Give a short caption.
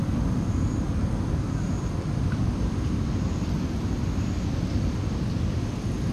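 A crow cawing several times.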